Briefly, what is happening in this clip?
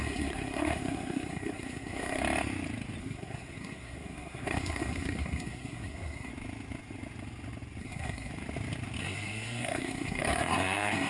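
Dirt bike engine revving up and down while riding a rough trail, with the rattle and scrape of the bike over bumps.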